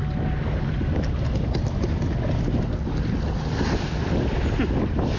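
Boat running under way: a steady engine hum under water rushing and splashing along the hull, with wind buffeting the microphone.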